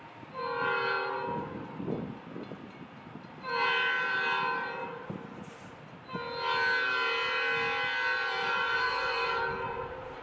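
Metra F40PH diesel locomotive's multi-tone air horn sounding three blasts, two short and then one long of about three and a half seconds, over the low rumble of the train as it approaches.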